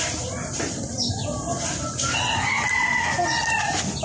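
A rooster crowing once: one long call starting about halfway through and fading out near the end.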